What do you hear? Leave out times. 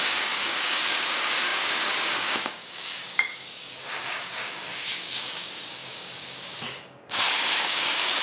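Plasma cutter arc hissing steadily as the torch cuts through metal plate.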